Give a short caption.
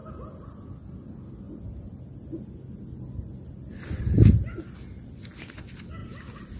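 Crickets chirping steadily, with a low rumble underneath.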